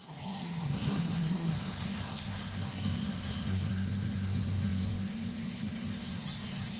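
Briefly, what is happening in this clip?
Cordless drill with a tile drill bit boring through a wall tile.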